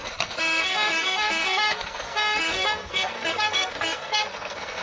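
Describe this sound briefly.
A multi-tone vehicle horn tooting a quick tune of stepping notes over a steady rumbling noise.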